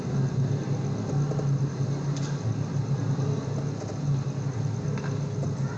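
Balinese gamelan ensemble playing a low, sustained passage: a steady, wavering hum of low gong and metallophone tones with no sharp strikes. It is played back through a computer's speaker and picked up by a phone.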